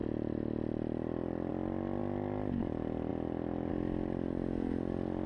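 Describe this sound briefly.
WPB CRF70-style 125cc single-cylinder four-stroke pit bike engine pulling hard under a rider, its revs climbing and dropping back several times as it shifts through the gears.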